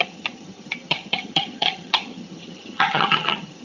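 A metal utensil tapping and scraping inside a small plastic bowl to get melted butter out onto dough: about eight sharp clicks, then a louder quick clatter about three seconds in as the bowl is set down.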